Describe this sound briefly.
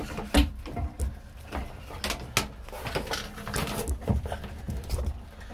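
Irregular knocks, clicks and rustling of someone shifting about and handling things in a cramped boat compartment, with the camera being moved around.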